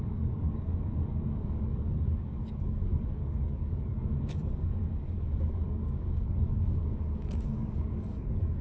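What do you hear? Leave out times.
Steady low road and engine rumble inside the cabin of a moving Ford car, with a few faint ticks.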